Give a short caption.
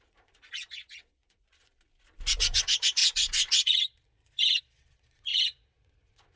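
Pet budgerigars chirping in short, scattered calls.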